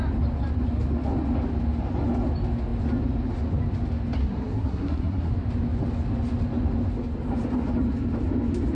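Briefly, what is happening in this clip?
Running noise inside a moving double-decker passenger railway car: a steady low rumble of wheels on the track.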